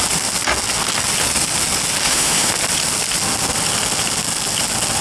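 Lamb chops sizzling over a grill fire: a steady hiss with scattered small crackles and pops, and one sharper click about half a second in.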